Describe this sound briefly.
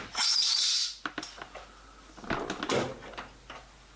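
Small metal lathe switched on.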